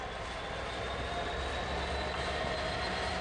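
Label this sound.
diesel locomotive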